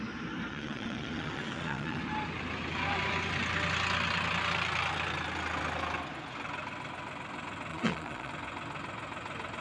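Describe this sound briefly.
Sonalika DI 740 III tractor's diesel engine working hard under load in soft soil, pushed up in two louder stretches.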